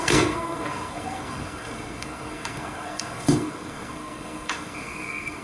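A few sharp clicks and knocks over a faint steady hum. The loudest comes just after the start, and three more follow over the next few seconds. A faint short high tone sounds about five seconds in.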